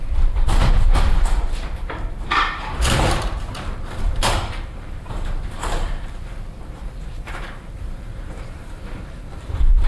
An egg timer signifying that all of the windows may now be closed.
Deutschland